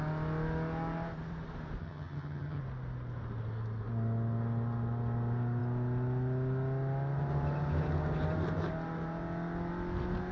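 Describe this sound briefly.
Race car engine heard from inside the stripped cockpit, over road and wind noise.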